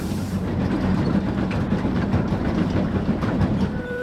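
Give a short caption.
Lombard steam log hauler.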